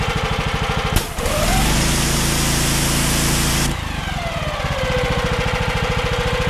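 Briggs & Stratton engine-driven pressure washer idling. About a second in there is a sharp click and the high-pressure jet starts to hiss, and the auto throttle revs the engine up. Just before four seconds in the spray cuts off abruptly and the engine winds back down to a steady idle, the auto throttle dropping it back when the trigger is released.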